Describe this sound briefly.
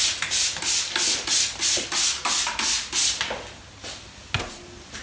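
Hand trigger spray bottle misting a product onto a car's hood.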